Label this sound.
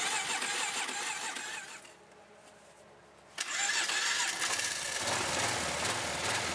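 ATV engine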